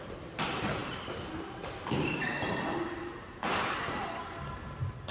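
Badminton racket strokes hitting a shuttlecock in a doubles rally: four sharp hits about a second and a half apart, echoing in a large hall.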